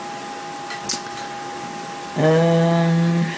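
ASUS G73 laptop cooling fan running fast with a steady thin whine, sped up as the machine heats up. There is one short click about a second in, and near the end a person hums a drawn-out "mmm", the loudest sound here.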